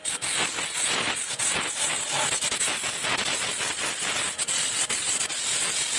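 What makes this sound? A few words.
spray can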